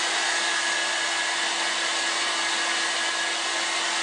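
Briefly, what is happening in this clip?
Handheld hair dryer running steadily, blowing air onto hair: an even rush of air with a steady hum beneath it.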